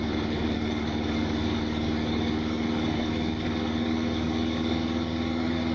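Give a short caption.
Honda CB1000SF motorcycle's inline-four engine running steadily.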